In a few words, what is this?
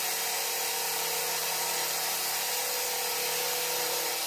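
electric motor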